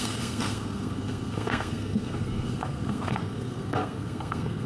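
Small cardboard product boxes being set down and stacked by hand: a few light, separate taps, the loudest about four seconds in.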